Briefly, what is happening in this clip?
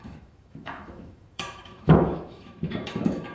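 An aluminium engine crankcase half being handled on a steel engine-stand plate and bolted to it by hand: irregular metal knocks, clinks and short scrapes.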